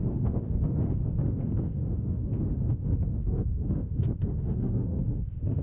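Wind buffeting the microphone with a steady low rumble, broken by scattered light clicks and knocks.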